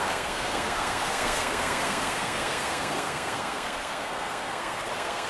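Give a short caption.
Steady noise of sea waves washing, mixed with wind on the microphone.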